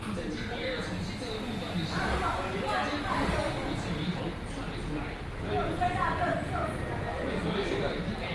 Zhongshan Rd., 羅東鎮中山里 - Motorcycle repair shop
Motorcycle repair shop